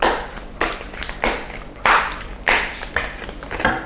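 A deck of glossy tarot cards being shuffled by hand: a run of sharp slaps and riffles, about one every half second or so.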